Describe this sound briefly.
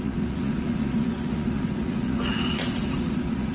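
Steady low machine hum in a small room.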